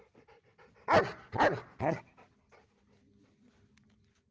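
Rottweiler panting, with three loud, rough huffs about half a second apart a second or so in and quieter quick breaths around them.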